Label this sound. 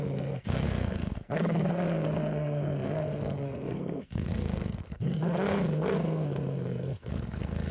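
growling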